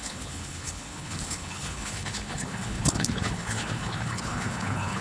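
A puppy panting softly close by, with a faint click about three seconds in.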